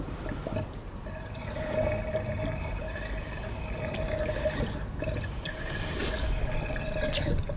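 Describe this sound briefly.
A full stainless steel kitchen sink draining down its plug hole, the water swirling and gurgling steadily; the drain now empties freely after the waste pipe was cleared.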